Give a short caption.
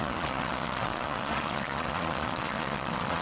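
Steady ambience of rippling shallow lagoon water, with a low rumble underneath and a few faint ticks.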